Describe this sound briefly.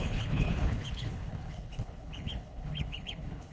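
Duckling peeping in short, high calls, again and again.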